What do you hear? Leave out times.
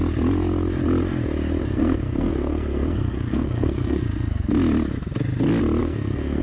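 2019 KTM 450 single-cylinder four-stroke dirt bike engine running on and off the throttle while riding rocky single track, with rocks and gravel clattering under the tyres.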